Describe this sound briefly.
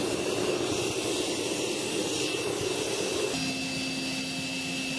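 Melting furnace's air blower running with a steady motor hum.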